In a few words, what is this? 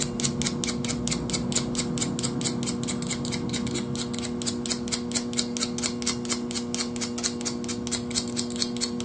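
hobby knife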